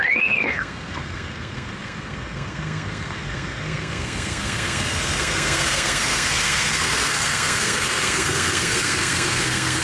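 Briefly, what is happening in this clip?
A motor vehicle passing on a city street.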